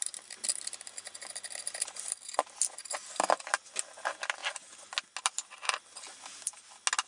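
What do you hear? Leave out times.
Small screws being undone with a screwdriver and a circuit board being handled in its aluminium housing: irregular clicks, ticks and light metallic clatter.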